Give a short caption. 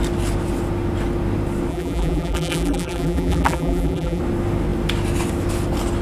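Paper and glossy photo cards rustling and sliding as they are handled and laid out.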